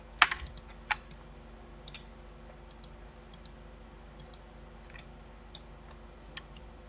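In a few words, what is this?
mouse and keyboard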